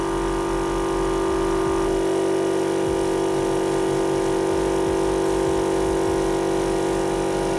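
Air compressor running steadily, a constant hum with a steady hiss over it, supplying air to a paint spray gun.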